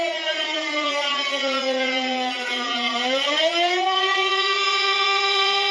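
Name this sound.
siren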